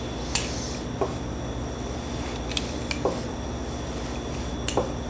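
Rolling pastry cutter working through a sheet of Danish dough on a wooden bench: a few faint clicks and taps, a second or two apart, over a steady low hum.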